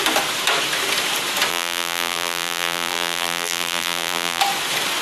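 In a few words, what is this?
thunderstorm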